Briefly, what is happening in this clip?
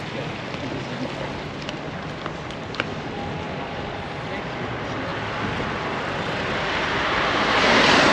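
A car passing by on the street.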